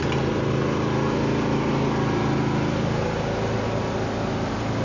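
Steady droning hum of running machinery, with one sharp click just after the start.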